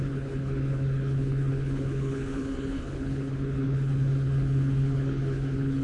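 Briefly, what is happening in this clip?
Steady low machine hum on two constant tones, one deep and one an octave above it, over a low rumble.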